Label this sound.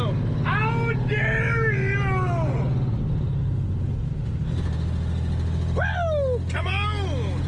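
truck engine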